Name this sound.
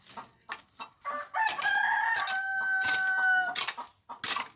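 hoe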